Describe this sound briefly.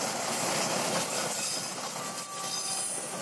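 Passenger train carriages rolling past on a sharp curve, the wheels squealing in thin high tones against the rails, with scattered clacks.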